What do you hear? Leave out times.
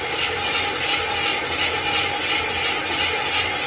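1972 Buick Skylark engine running steadily.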